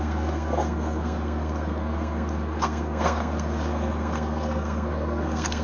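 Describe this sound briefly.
Rustling, scraping and knocking as items are handled and shifted inside a semi-truck cab, over a steady low hum.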